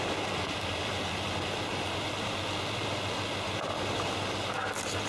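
Steady wind and open-air background noise, then a few sharp rustles and knocks near the end as a jacket sleeve brushes close to the microphone and a fishing rod is handled.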